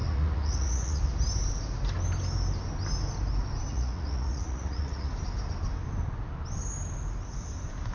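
A small bird calling a run of short, high, arched chirps, about two or three a second, ending with two longer, louder notes near the end. A steady low rumble runs underneath.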